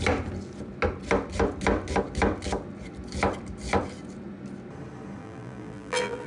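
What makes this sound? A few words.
knife chopping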